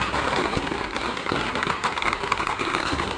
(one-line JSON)
{"title": "Dabu, Baozhong Township - Firecrackers and fireworks", "date": "2017-03-01 15:26:00", "description": "Firecrackers and fireworks, sound of birds, Helicopter, Traffic sound", "latitude": "23.70", "longitude": "120.32", "altitude": "13", "timezone": "Asia/Taipei"}